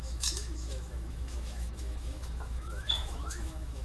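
Steady low hum with faint scattered rustles and clicks.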